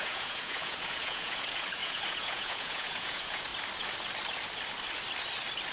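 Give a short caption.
Rustling, scraping handling noise as a brand-new yellow tape is pulled and fiddled with by hand.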